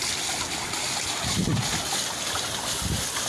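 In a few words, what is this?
fountain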